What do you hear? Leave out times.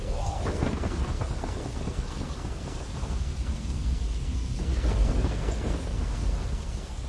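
Thunderstorm.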